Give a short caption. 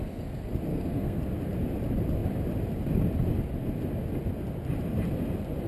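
Wind buffeting the microphone of a bicycle-mounted camera while riding, a steady low rumble mixed with tyre noise on the road surface.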